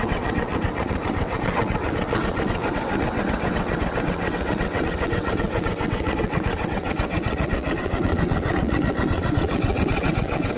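Tiny Power two-cylinder compound vertical steam engine running steadily on steam, its valve gear and cranks making a rapid, even clatter with the chuff of the exhaust, while it belt-drives an alternator.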